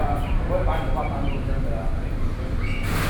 Outside the airport, Airports near ambient sound